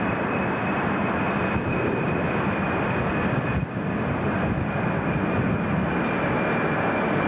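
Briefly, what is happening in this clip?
Jet airliner engine noise.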